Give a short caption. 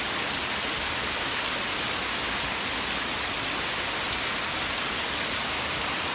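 Shallow, fast river running over rocks: a steady, even rush of water.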